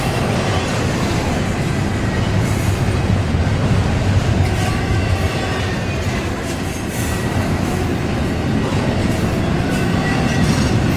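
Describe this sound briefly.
Double-stack intermodal freight cars rolling past close by: a steady rumble of steel wheels on rail, with irregular clicking over rail joints and faint high squealing tones.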